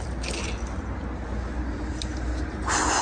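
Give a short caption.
A small bass hooked on a spinnerbait is swung out of the water onto the grass bank, with scattered clicks and handling noise over a steady low rumble.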